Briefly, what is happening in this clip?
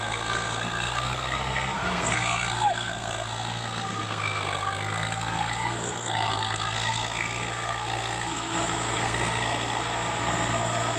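Swaraj 744 tractor's diesel engine running steadily under load while hauling a sand-laden trolley.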